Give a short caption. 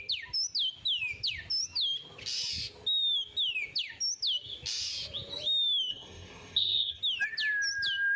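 Oriental magpie-robin (kacer) singing loudly.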